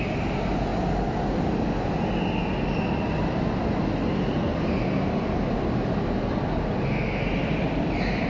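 Steady, loud rumbling drone of go-kart engines running and echoing in an indoor kart hall.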